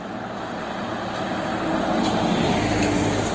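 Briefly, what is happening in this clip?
Heavy diesel truck approaching along the road and coming close past.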